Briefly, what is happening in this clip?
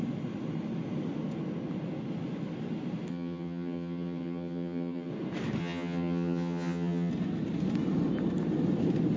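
Cabin noise inside a Boeing 737-700 landing: a steady rush of engines and airflow.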